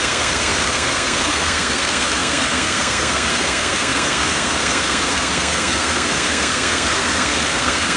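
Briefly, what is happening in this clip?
Small rocky stream running over low cascades: a steady, even rush of water with no changes.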